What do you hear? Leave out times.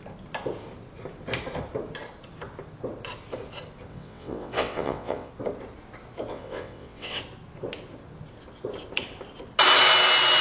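Scattered clicks and knocks of metal plates being handled and set in a bench vise.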